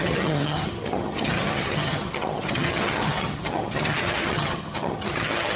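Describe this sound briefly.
Bobst SP 1080 E automatic flatbed die-cutter running.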